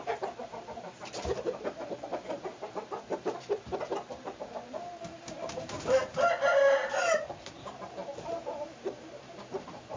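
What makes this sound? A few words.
rooster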